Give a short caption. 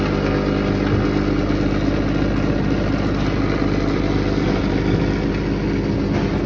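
McIntyre engine cracker line running: a steady machine hum with metal engine fragments rattling and sliding along a vibratory feeder and conveyor.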